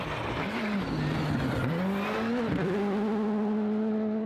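Skoda Fabia R5 rally car's turbocharged four-cylinder engine driven hard, its pitch dipping and climbing again several times between gears, then held steady near the end.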